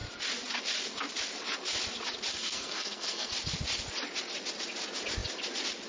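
Dry dead leaves crackling and rustling as they are gathered up by gloved hands: an irregular scatter of small crackles.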